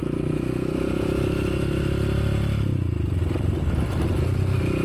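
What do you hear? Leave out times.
Small motorcycle engine running at low speed close by, with steady rapid pulsing.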